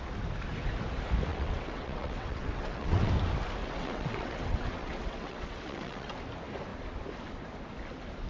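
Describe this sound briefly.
Surf washing against the rocks of a jetty, with wind buffeting the microphone in low rumbling gusts.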